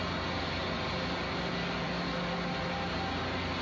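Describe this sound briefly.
A steady, even rush of noise with a low droning hum beneath it, unchanging and without any distinct events.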